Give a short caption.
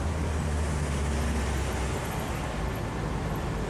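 City street traffic.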